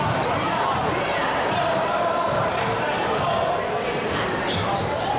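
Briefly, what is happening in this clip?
Spectators' chatter filling a gymnasium during a basketball game, many voices overlapping, with a basketball bouncing on the hardwood court at intervals.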